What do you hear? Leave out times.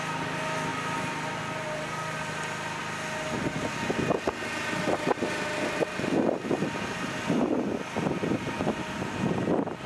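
Small engine of an EZ Mover Turbo shed mover running while it moves a shed on dollies.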